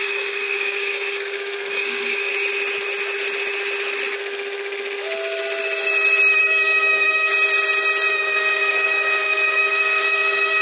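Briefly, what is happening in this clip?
A handheld rotary tool grinding into a glass test tube turning in a lathe, with the machines' steady whine underneath.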